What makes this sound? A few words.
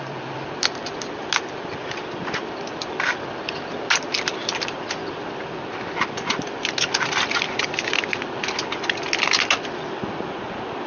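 pliers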